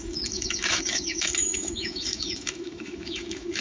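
Fine copper winding wire being pulled and torn off a coil by gloved hands: a rapid crinkly rustling with scattered small clicks, sharpest about one and a half seconds in.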